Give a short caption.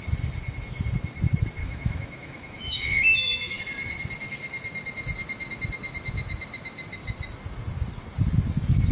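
Outdoor insect chorus: a steady high-pitched trilling from insects.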